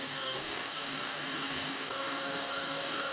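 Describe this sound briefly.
Angle grinder with a cutoff disc cutting a steel knife blank.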